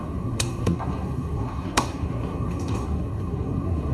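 A few faint, sharp clicks from a wall-mounted level 2 EV home charger as its power button is pressed and the unit switches on, the sharpest about two seconds in.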